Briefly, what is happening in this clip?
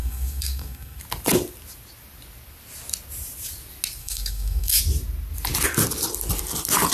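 A cardboard shipping box being cut and torn open: a utility knife slices through the packing tape and cardboard, with stretches of tearing and scraping and scattered sharp knocks as the box is handled.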